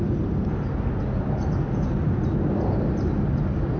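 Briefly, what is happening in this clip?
City street ambience: a steady low rumble of traffic.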